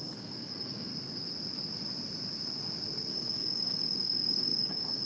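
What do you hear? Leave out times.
Insects singing in a steady, unbroken high-pitched drone.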